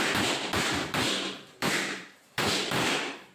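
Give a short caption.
Rubber party balloons being popped one after another by children pressing and stamping on them.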